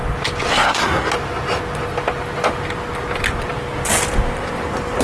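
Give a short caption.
Irregular clicks and knocks from hands handling a plastic LCD TV casing and pushing its power plug into a wall socket, over a faint steady tone.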